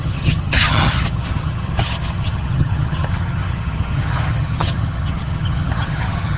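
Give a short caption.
Hands digging and scraping through loose, damp soil, with scattered short scrapes and clicks of crumbling dirt over a steady low rumble.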